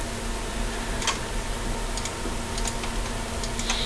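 A few faint computer mouse clicks, the clearest about a third of the way in and a few softer ones after the midpoint, over a faint steady hum.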